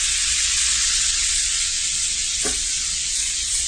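Baking soda fizzing as vinegar is poured onto it: a steady, high hiss that cuts off suddenly at the very end.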